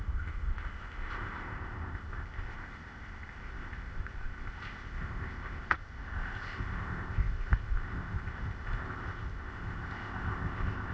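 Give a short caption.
Raft paddles dipping and splashing in the river as a crew paddles an inflatable raft, with wind buffeting the microphone throughout.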